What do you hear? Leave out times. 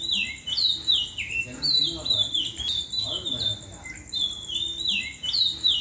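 Bird-like chirping.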